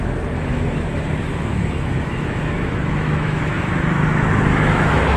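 Street traffic noise, with a motor vehicle passing close that grows louder over the last second or two.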